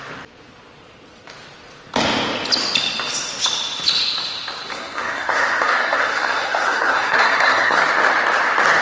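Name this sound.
table tennis ball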